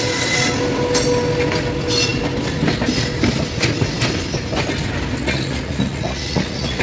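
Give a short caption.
Train wheels running on the rails, heard from the open door of a moving coach: a steady rumble with irregular clattering knocks over rail joints and points.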